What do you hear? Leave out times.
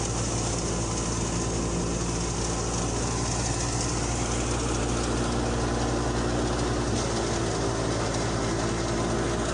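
Tractor-driven wheat thresher running steadily: the Belarus 510 tractor's diesel engine drones under load together with the whirring threshing drum, a constant mechanical hum.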